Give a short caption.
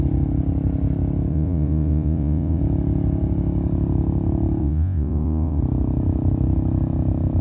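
ATV engine running steadily at low revs as the quad wades through floodwater.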